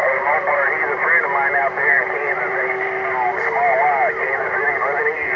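A man's voice coming over a CB radio, narrow and muffled, with a steady low whistle held under the speech.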